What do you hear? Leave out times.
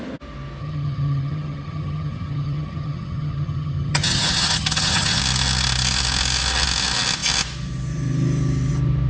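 MIG welding a steel bracket.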